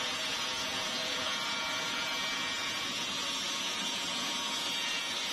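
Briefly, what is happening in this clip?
Carriage-fed sawmill band saw ripping a small-leaf acacia log.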